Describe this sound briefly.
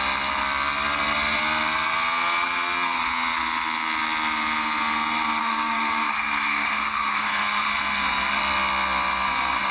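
Ducati Panigale V4's 90-degree V4 engine running hard on track, its pitch rising and falling with the throttle.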